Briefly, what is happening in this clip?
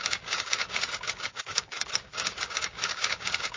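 Typewriter keys clacking in a rapid, unbroken run of keystrokes, the sound of text being typed out.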